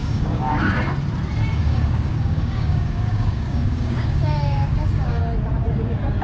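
Street ambience: a steady low rumble of a motor vehicle engine running close by, with people talking in the street, most clearly from about four seconds in.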